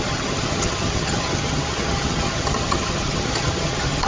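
A few faint, scattered metal clicks of a screwdriver working a side plate screw into a Penn 155 Beachmaster reel, the screw turning stiffly because rechroming runoff got into the crosspost threads. Low steady room hiss underneath.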